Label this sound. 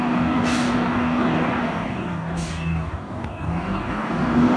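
garbage truck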